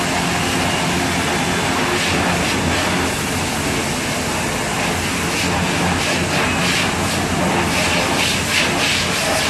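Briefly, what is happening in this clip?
Pressure washer running steadily as water is sprayed over a motorcycle in a wash bay: an unbroken hiss of spray over a low machine hum.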